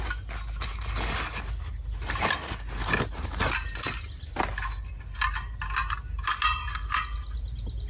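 Rustling of a fabric drawstring pouch, then a scatter of sharp clicks and light metallic clinks as a folding portable gas stove is taken out and handled, the loudest clink about six and a half seconds in.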